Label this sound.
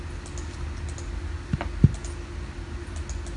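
cat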